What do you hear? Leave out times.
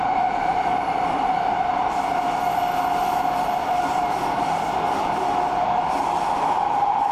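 Warsaw metro train running through the tunnel, heard from inside the carriage: a steady rumble of wheels and motors.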